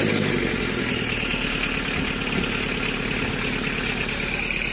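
Toyota 2C four-cylinder diesel engine just after starting on its newly fitted timing belt: the revs drop in the first half second, then it idles steadily. The mechanic says it now only needs a little adjustment.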